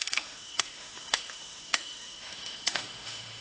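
Sharp wooden clicks and cracks as a bent-sapling snare trap is handled: a quick run of clicks at the start, then single cracks every half second to a second. A faint steady high insect whine runs underneath.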